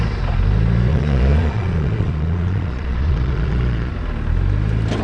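Land Rover Defender's engine working at low revs as the 4x4 crawls over rough ground, the revs rising and falling repeatedly. A short sharp knock comes near the end.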